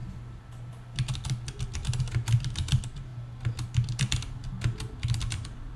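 Typing on a computer keyboard: a quick, irregular run of key clicks over a steady low hum.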